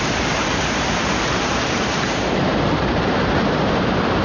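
Fast-flowing mountain river rushing over whitewater rapids: a steady, loud rush of water.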